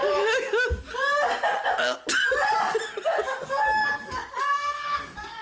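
High-pitched laughter in quick repeated bursts, with a single sharp knock about two seconds in.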